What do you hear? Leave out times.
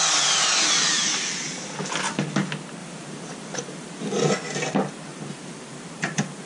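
Handheld rotary tool with a small wire wheel whining at high speed against the rusty tin box to strip paint and rust.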